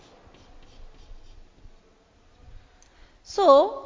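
Chalk on a blackboard: faint scratching and light ticks as a small circle is drawn and shaded in, followed near the end by a single spoken word.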